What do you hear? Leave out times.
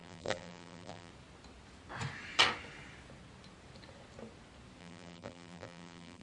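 Small plastic clicks and taps from a Combiner Wars Groove Transformers action figure being bent into a pose by hand.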